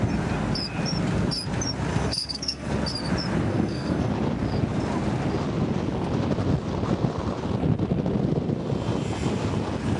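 Loud, steady rumbling noise of wind on the microphone, with a few short high chirps in the first few seconds.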